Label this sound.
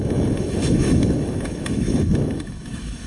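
wind noise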